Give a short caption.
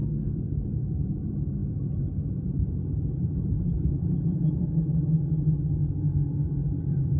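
Steady low rumble of a jet airliner heard from inside the cabin, engine and wheel noise with a constant hum, as the plane rolls along the runway after landing.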